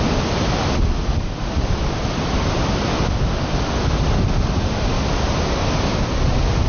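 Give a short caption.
A large waterfall cascading over stepped rock terraces.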